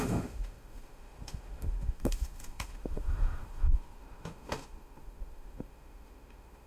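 Handling noises from die-cast toy cars and a plastic Hot Wheels drag track: scattered small clicks and knocks as the cars are set at the starting gate, with a heavier thump about four seconds in.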